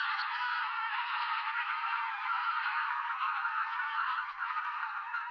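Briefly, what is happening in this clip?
Flock of greater white-fronted geese calling, a dense chorus of overlapping honks with no pauses.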